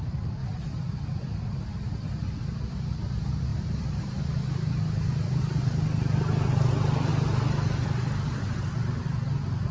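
Low, steady engine hum of a motor vehicle, swelling louder for a few seconds midway and cutting out briefly near the end.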